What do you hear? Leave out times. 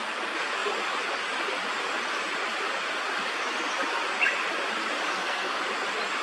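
Steady rush of a running stream, an even hiss of flowing water.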